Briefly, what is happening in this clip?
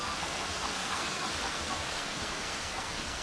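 Pork innards sizzling in a wok as their sauce cooks down to dryness: a steady, even hiss.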